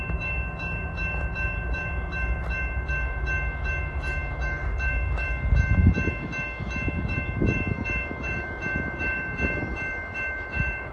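Locomotive horn of an approaching train sounding one long chord of several notes, cutting off abruptly near the end, over a low rumble, with a faint rapid ticking about three times a second alongside.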